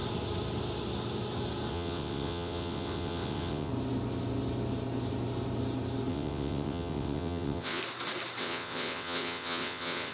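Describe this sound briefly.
An air compressor runs with a steady hum while an airbrush hisses.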